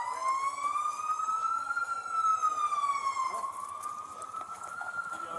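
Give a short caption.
Emergency-vehicle sirens wailing.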